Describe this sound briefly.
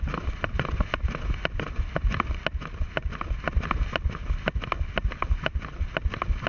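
A dog trotting on desert gravel, heard through a camera strapped to his head: a fast, steady patter of footfalls and the mount jostling.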